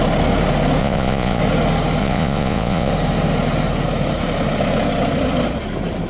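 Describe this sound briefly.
Caterpillar 130G motor grader's diesel engine running while its blade scrapes through loose gravel, with a continuous grinding rattle of stones and scattered knocks.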